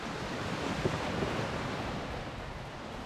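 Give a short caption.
Waves washing onto a beach in a steady, swelling rush, with wind buffeting the microphone.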